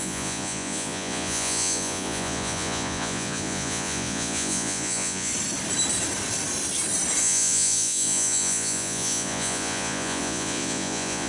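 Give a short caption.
CN freight train cars rolling past over the level crossing: a steady, loud rumble of steel wheels on the rails.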